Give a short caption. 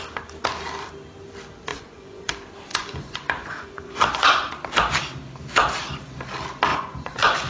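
Kitchen knife dicing red pepper on a plastic chopping board.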